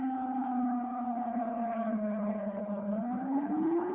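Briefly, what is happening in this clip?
Chinese civil defense warning siren.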